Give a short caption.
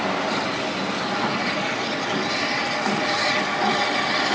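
Great Eastern Railway Class Y14 0-6-0 steam locomotive working a train of vintage wooden four- and six-wheeled carriages, a steady running sound of the engine and the train on the rails.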